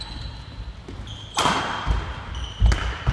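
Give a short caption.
Badminton rally: rackets striking the shuttlecock in several sharp smacks that echo around the sports hall, with shoes squeaking and feet thudding on the wooden floor as the players move and lunge.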